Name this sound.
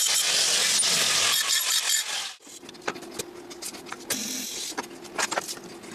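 power tool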